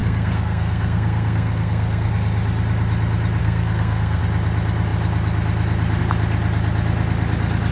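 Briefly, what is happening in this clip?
GMC 4104 bus's Detroit Diesel two-stroke engine running as the bus pulls away.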